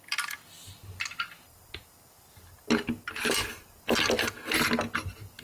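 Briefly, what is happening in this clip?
Toy ambulances being handled and picked out of a box, making irregular clicks, clinks and plastic rattles with short quiet gaps between them.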